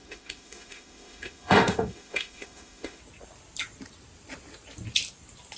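Close-up chewing of pizza, with small crunches and mouth clicks. There is one sharp, loud click about one and a half seconds in, and a few smaller ones later.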